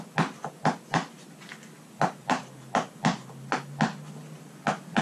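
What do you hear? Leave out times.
Hand tool clicking and tapping on the fiberglass deck of a jet ski while old traction-mat adhesive is worked off.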